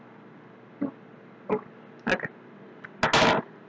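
Handling noises from items being taken out of a product box: a few short knocks and clicks, then a louder, longer handling noise about three seconds in.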